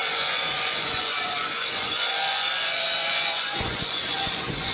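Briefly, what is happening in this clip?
Angle grinder grinding the steel of a forged machete blade.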